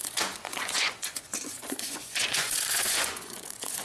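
Protective plastic film being peeled off the glossy plastic body of an Apple AirPort Extreme router, crackling in irregular bursts. The longest, loudest stretch comes about two and a half seconds in.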